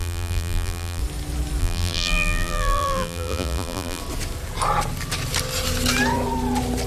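A kitten meowing: one drawn-out cry about one and a half seconds in and a shorter meow near the end, over a low steady rumble.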